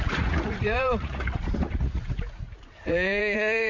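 A person's long, held whoop near the end, after a short exclamation about a second in, as a catfish is landed. Low wind rumble on the microphone underneath.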